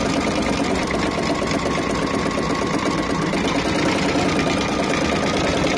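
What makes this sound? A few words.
embroidery machine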